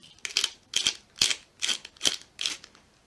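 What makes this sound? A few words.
pepper mill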